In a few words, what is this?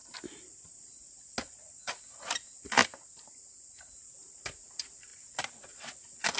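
tool strikes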